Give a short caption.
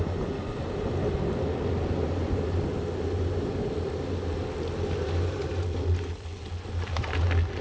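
Steady rush and rumble of riding a mountain bike at speed: wind buffeting the bike-mounted camera's microphone and the tyres rolling over gravel and tarmac.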